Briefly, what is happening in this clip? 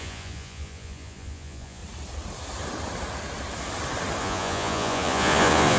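Street traffic on a city road.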